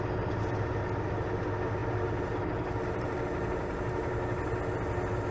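Metal lathe running steadily while a 5/8-inch twist drill is fed into the end of the spinning bar: a continuous machine hum with several steady tones, unbroken throughout.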